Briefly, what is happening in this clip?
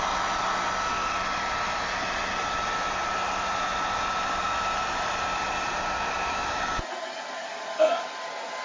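Hand-held hair dryer blowing steadily, with a faint steady whine in the rush of air.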